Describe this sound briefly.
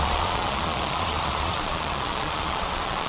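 Steady hiss of rain falling around the creek.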